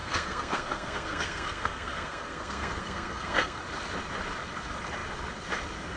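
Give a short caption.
Water rushing and splashing past a longboard windsurf board under sail, mixed with wind noise.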